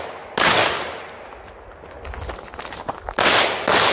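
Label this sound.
pistol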